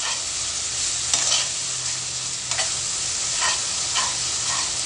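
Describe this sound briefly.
Onion and spice masala sizzling in oil in a pan while a spatula stirs and scrapes through it, with irregular scrapes against the pan over a steady sizzle. The masala is being fried down with a splash of water until the oil separates.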